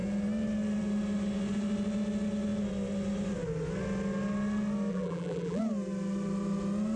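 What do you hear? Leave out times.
FPV quadcopter's brushless motors and propellers, heard from the GoPro on board, whining steadily with brief rises in pitch as the throttle is punched.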